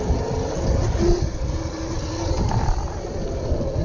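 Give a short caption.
OSET 24 electric trials bike's motor whining, its pitch rising and falling with speed, over a dense rumble of wind and trail noise on the camera's microphone.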